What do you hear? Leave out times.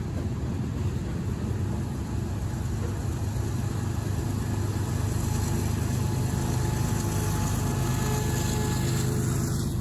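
Freight train cars rolling past.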